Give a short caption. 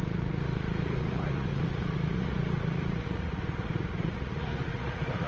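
Motorcycle engine running steadily while riding at low speed in town traffic, with a constant low rumble and road noise.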